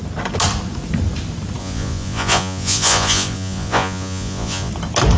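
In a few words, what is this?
knocks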